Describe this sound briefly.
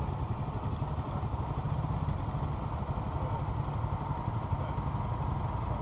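Several small motorcycles idling together, a steady low engine rumble that neither rises nor falls.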